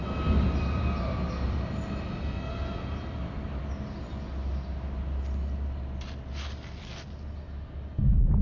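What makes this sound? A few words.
rumble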